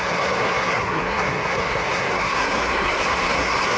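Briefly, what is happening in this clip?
Cock Brand Rang Barat flower pot, a ground fountain firework, burning and spraying a tall column of sparks with a steady rushing hiss.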